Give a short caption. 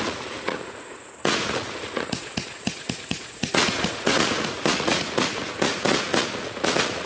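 A 288-shot, 1-inch-calibre multi-shot firework cake firing in rapid succession, a dense run of launch thumps and bursts with a few brief lulls.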